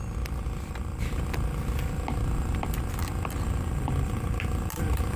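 Handling noise close to the microphone: about ten short, sharp clicks and taps scattered irregularly, the loudest about two seconds in and again about four and a half seconds in, over a faint steady background.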